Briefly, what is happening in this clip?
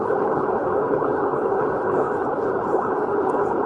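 Icom IC-7300 HF transceiver in CW mode giving band hiss through its speaker, narrowed by the receive filter, as the tuning dial sweeps across the 20 m CW segment with no Morse signal found.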